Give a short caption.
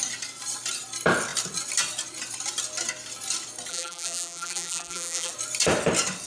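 A wire whisk stirring a thick cream, milk and cornflour mixture in a stainless steel pot, its wires ticking and scraping against the metal.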